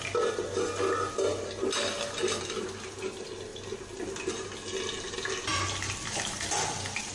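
Potato slices frying in hot oil in a pan, a steady sizzle, with several sharp clinks of a steel plate lid against the pan.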